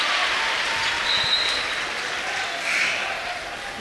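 Gymnasium crowd applauding and cheering, a steady mix of clapping and voices that eases off slowly.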